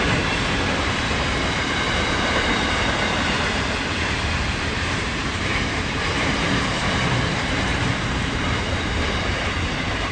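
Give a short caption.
Steel-carrying flat wagons of a long freight train rolling past, a steady rumble of steel wheels on rail that stays level throughout.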